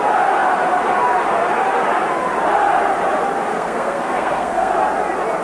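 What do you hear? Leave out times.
Football stadium crowd.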